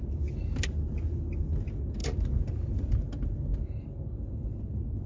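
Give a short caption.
Car interior road and engine rumble while driving.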